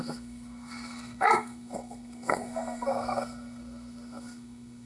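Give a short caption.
Shih tzu begging for a treat with strange, alien-sounding vocalising.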